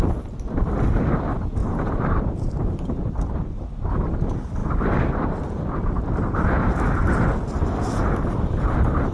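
Strong wind buffeting the microphone: a loud rush heaviest in the bass that surges and eases unevenly.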